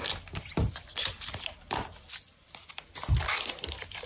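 Photocards being handled and stacked by hand: a run of small clicks, slides and rustles. There are soft knocks on the table about a second in and again near the end.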